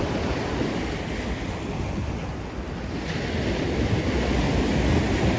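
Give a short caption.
Sea waves washing onto the beach.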